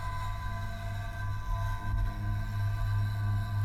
Sound effects > Other
Bowing metal newspaper holder with cello bow 3
atmospheric, bow, eerie, effect, fx, horror, metal, scary